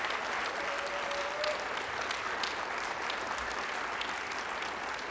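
Large audience applauding steadily in a standing ovation.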